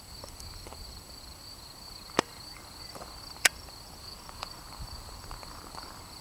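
Crickets chirring steadily at a high pitch, with a few sharp clicks, the two loudest about two and a half and three and a half seconds in.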